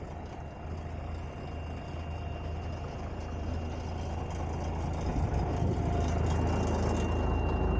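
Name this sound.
truck engine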